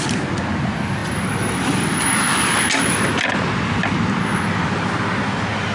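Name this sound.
van door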